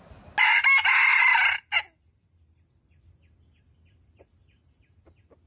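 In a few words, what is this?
rooster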